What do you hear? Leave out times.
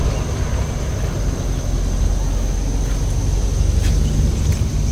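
Outdoor ambience: a low steady rumble under a thin, steady, high-pitched insect whine.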